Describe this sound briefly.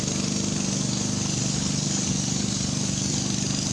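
Small boat engine running steadily, pushing the boat upriver: an even, low, droning note.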